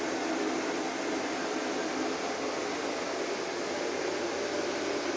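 Cooling fan of a Laser Physics Reliant 300WC air-cooled argon-krypton ion laser running while the laser is powered up: a steady rush of air with a low hum underneath.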